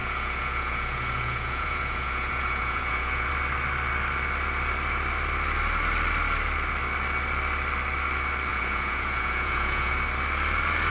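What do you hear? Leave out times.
Paramotor engine and propeller running steadily in flight, a loud continuous drone with a high whine.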